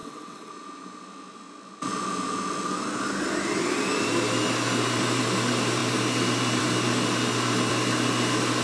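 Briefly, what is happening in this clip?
Stand mixer whisking whipped cream as condensed milk is added.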